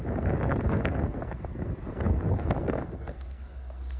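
Wind buffeting the microphone over a low rumble, easing off about three seconds in to a steadier low hum.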